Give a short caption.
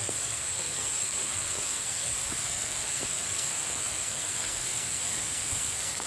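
Footsteps crunching and rustling through dry leaf litter on a forest path, with scattered faint crackles, over a steady high-pitched hiss that runs throughout.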